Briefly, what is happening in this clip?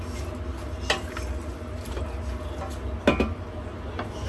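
Wooden spoon stirring meat and vegetables in a stainless steel pot, with a few scattered knocks against the pot.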